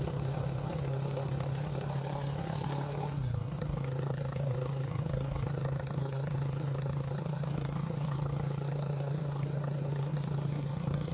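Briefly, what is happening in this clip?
Motorcycle engine of a motorized tricycle running steadily under way, heard from inside the sidecar.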